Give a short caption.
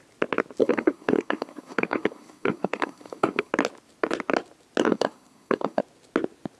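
Long fingernails tapping on a padded, leather-like surface.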